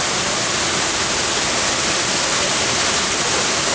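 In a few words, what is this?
waterfall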